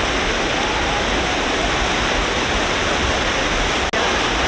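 Sea surf washing onto a beach, a steady loud rush of water noise that cuts out for an instant about four seconds in.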